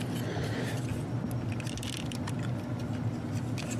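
Plastic parts of a transforming robot action figure clicking and scraping as it is handled and folded, several small clicks with short scrapes, over a steady low hum.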